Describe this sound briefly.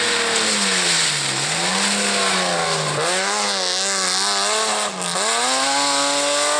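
Rally car engines at high revs on a gravel stage, the pitch repeatedly climbing and dropping through gear changes and lifts, over the noise of tyres on loose gravel. First comes a BMW 3 Series (E30).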